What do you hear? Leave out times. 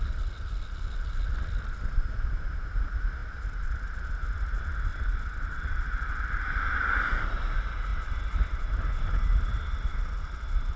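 Wind rumbling over the microphone of a camera mounted on a moving recumbent bicycle, over a steady hum of tyres on the road.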